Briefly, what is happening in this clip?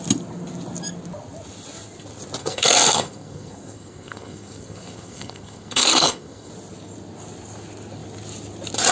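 Metal spade scraping into and turning over a pile of dry soil mixed with chopped straw, dry-mixing it for mud.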